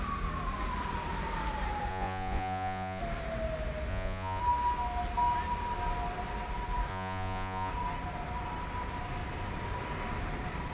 walking in the Noisy street, Sony PCM D50 + Soundman OKM II